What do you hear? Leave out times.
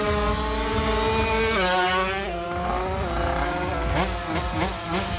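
Drag-racing motorcycle engines at full throttle, revving high and accelerating hard.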